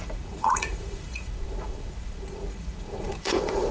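A teaspoon of blended hemp paste and seeds tipped into a plastic jug of water, with a small wet plop. Two short sharp knocks stand out, one just under a second in and one near the end.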